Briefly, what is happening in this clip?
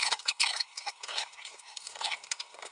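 Irregular scraping, clicking and knocking as the particle-board cabinet of a Fishman Loudbox Mini Charge amp is handled and turned over by hand, with a faint steady high tone underneath.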